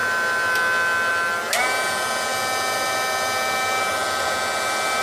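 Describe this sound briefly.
Dremel 7760 cordless rotary tool running with a steady motor whine, very quiet, as its speed slider is pushed up through the settings.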